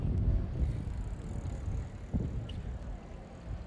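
A bicycle rolling past close by on stone paving, over a low rumble, with a single thump a little past two seconds in.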